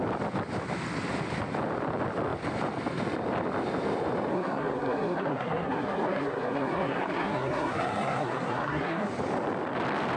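Loud, steady wind noise buffeting the microphone of a camera moving along a busy road, with traffic noise underneath.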